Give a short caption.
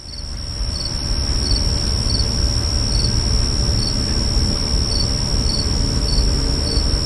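Crickets singing.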